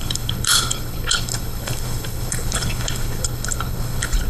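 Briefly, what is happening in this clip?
Close-miked chewing of cheese rabokki, chewy rice cakes and noodles.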